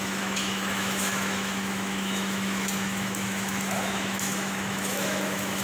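Induction furnace melting cast iron: a steady hum at one pitch under a constant hiss, with a few sharp crackles and pops.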